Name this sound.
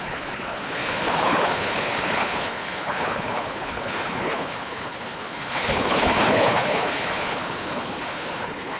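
surf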